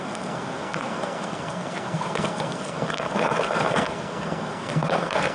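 A dog's food bowl knocking and scraping on gravel as a Saint Bernard puppy noses and paws it around, giving scattered light clicks in small clusters, busiest in the second half.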